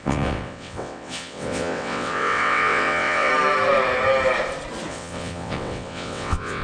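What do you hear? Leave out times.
Holstein calves mooing.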